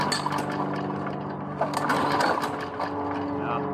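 Small gasoline push-mower engine running steadily at idle, with a few sharp clicks and knocks over it.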